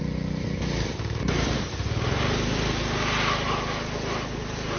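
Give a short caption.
Gas pressure washer running with its wand spraying water hard onto the mower's engine. The engine's pitch dips and recovers several times.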